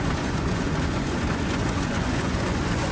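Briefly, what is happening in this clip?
Heavy rain pattering on a car's roof and windshield, heard from inside the cabin, over a low steady hum from the car.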